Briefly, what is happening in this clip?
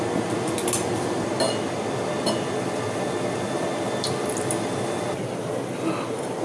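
Grilled gopchang and rice cakes sizzling in a pan.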